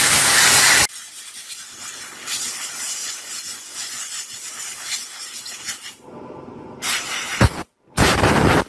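Jet of water from a hose spray nozzle hissing steadily against the plastic TV cabinet, cutting off suddenly about a second in. Then only faint rustling of wires and parts being handled, with a few brief louder bits near the end.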